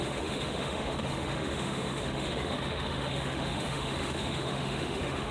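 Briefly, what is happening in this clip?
Helicopter in flight, heard from the cabin: a loud, steady drone of engine and rotor with a constant low hum.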